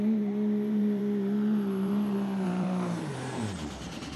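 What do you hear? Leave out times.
Dodge Ram pickup's Cummins diesel engine running flat out under load while pulling a sled, with a steady drone and a high turbo whistle.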